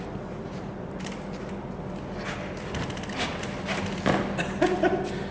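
Scattered light knocks, clicks and footsteps of a person moving about inside a camper trailer and stepping down out of it, over a steady low hum.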